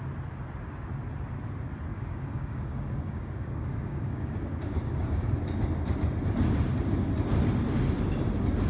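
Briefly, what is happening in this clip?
Korail Seoul Subway Line 1 resistance-controlled electric multiple unit crossing the steel Hangang Railway Bridge.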